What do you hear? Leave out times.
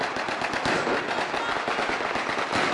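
A long string of ground-laid firecrackers going off in a rapid, unbroken crackle like machine-gun fire.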